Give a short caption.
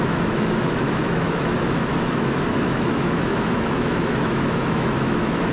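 Ship's engine machinery running, a loud, steady drone with a faint steady whine above it.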